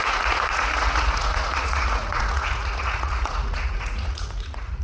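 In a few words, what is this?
audience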